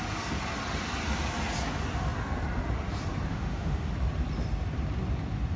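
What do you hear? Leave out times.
LNER A4 Pacific steam locomotive 60007 Sir Nigel Gresley running into the station alongside the platform.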